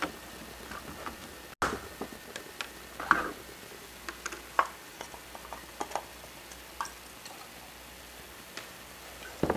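Scattered light clicks and taps of thin plastic as a plastic gallon water jug and clear plastic cups are handled.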